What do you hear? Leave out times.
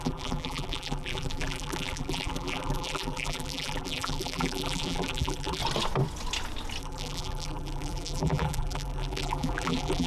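Water poured from a large plastic bottle splashing into a car's cowl area below the windscreen, as a test of where the water drains or leaks into the cabin.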